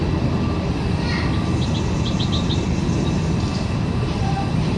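Cooper's hawk calling a short run of about five quick, clipped notes about two seconds in, over a steady low background rumble.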